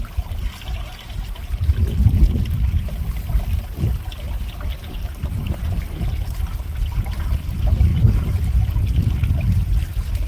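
Jindo dog lapping and splashing muddy water in a rice-paddy puddle, over a low, uneven rumble.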